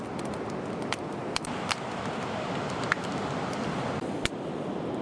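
Campfire crackling: sharp pops at irregular intervals, roughly one a second, over a steady hiss.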